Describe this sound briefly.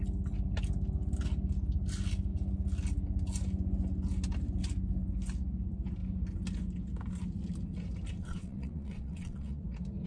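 Close-up crunching and chewing of crispy Popeyes fried chicken, eaten off the bone.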